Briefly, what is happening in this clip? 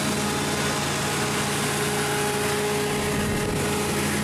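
Onan/Cummins 100 kW generator set's Ford LSG-875 V8 gas engine running steadily at constant speed.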